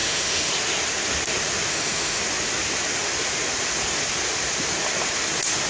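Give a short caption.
Steady rushing of flowing river water, with a few sharp clicks and knocks over it.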